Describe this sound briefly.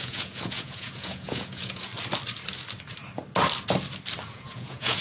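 A minivelo bicycle tyre being worked onto its rim by hand: faint rubbing, creaking and small clicks of rubber against the rim.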